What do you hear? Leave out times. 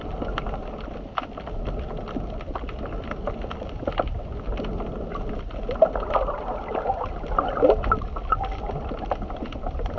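Muffled sea water sloshing and gurgling around the camera, with a low rumble and many small scattered clicks.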